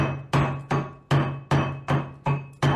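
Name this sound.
mortar and pestle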